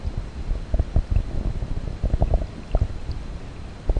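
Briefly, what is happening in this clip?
Muffled, irregular low rumbling with frequent soft knocks: water moving against a camera held underwater in its waterproof housing.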